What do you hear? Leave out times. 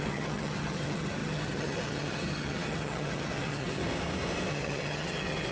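Empty intermodal well cars of a freight train rolling past close by: the steady running noise of steel wheels on the rails.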